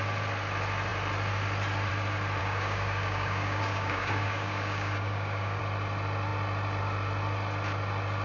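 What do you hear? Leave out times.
Diesel engine of a JCB 3DX backhoe loader running steadily while the backhoe arm digs, a constant low drone.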